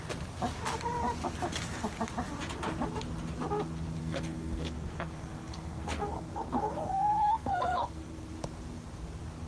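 Backyard hens clucking: a few short clucks about half a second in, then a longer call that rises in pitch near the end, with scattered faint clicks.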